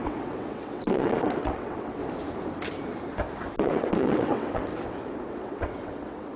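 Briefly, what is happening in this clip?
Fireworks display.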